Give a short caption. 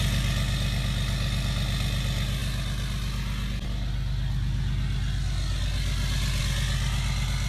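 Cummins diesel engine idling steadily right after a cold start, a continuous low drone with a fast, even firing pulse.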